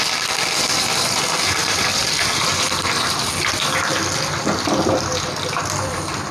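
Curry leaves dropped into a small pan of hot oil for a tadka, sizzling: a loud hiss the instant they go in that eases over the next few seconds into a steadier sizzle with scattered small pops.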